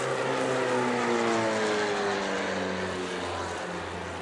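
Propeller engines of a pair of Silence Twister aerobatic monoplanes pulling up into a climb, the engine note falling steadily in pitch as they pass, then levelling off lower.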